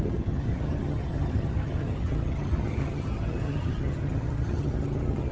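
Steady low drone of a riverboat's onboard machinery running while the boat lies docked, with an even background hiss on deck.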